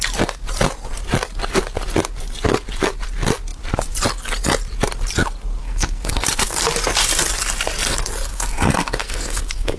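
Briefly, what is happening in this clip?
Frozen crushed ice being bitten and chewed.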